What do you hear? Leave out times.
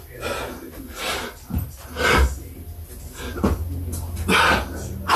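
A man breathing hard from the exertion of burpees, with a series of heavy exhales.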